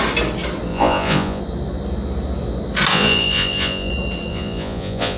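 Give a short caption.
Kitchen handling sounds.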